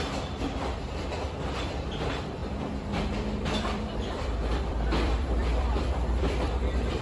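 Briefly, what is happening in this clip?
Diesel passenger train rolling out of a station, heard from on board: wheels clicking over rail joints and points over a steady low engine drone.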